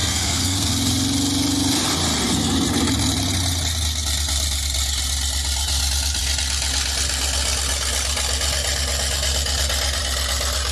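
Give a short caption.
Oldsmobile 455 V8 in a jet boat running loud through upswept chrome headers.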